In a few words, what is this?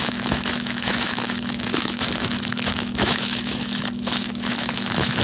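plastic bag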